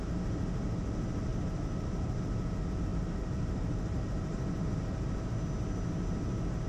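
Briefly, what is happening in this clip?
Helicopter in steady flight: a loud, even drone of rotor and engine with a steady high whine above it.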